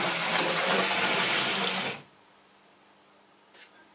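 An OO gauge model locomotive's small electric motor whirring with a steady hum, then cutting out abruptly about two seconds in. It is the kind of stalling that could be the controller, dirty wheels or a poor track connection.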